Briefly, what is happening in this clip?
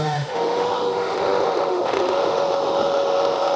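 Two-stroke chainsaw running hard while cutting into a coconut palm trunk, its engine pitch rising and dipping as the chain bites, with steadier spells in between.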